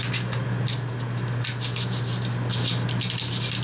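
Light irregular clicks and scrapes of a screw-in variable ND filter being threaded onto a 37 mm filter/lens adapter by hand, over a steady low hum.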